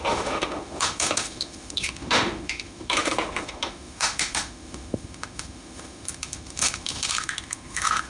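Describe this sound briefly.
Raw eggs being cracked and their shells broken open over a glass bowl, one after another: clusters of sharp taps and shell crunches.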